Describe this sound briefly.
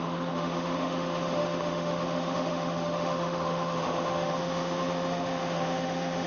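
Unimog truck engine running at a steady, unchanging speed as the truck rolls slowly across sand.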